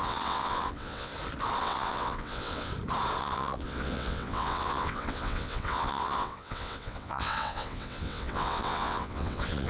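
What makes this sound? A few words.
breathing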